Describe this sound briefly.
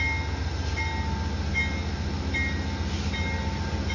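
GE P42DC diesel locomotive standing with its V16 diesel engine running, a steady low rumble.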